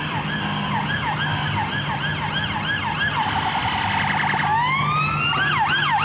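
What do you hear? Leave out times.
Emergency vehicle sirens passing. They start on a fast warbling yelp, switch to an even faster yelp.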